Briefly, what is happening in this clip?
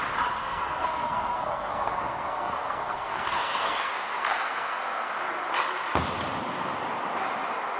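Ice hockey in play heard from a referee's helmet: a steady rush of skating noise and air over the microphone, with sharp clacks of sticks and puck scattered through.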